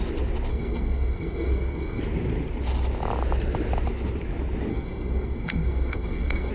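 Steady low rumble of wind on the microphone over the open sea, with a few faint ticks and one sharp click about five and a half seconds in as the baitcasting rod and reel are handled.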